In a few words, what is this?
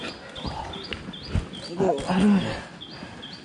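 human groan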